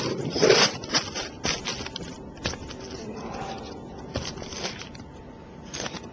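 Close handling noise: crumpled plastic sheeting rustling and crinkling, with small clicks as a plastic clip-on tuner is picked up and set down on a roll of tape. The louder rustles come right at the start, about half a second in, and again near the end.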